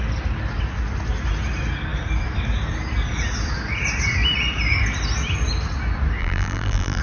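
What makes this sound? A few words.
songbird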